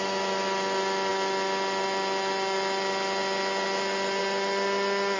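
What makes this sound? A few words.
hammer drill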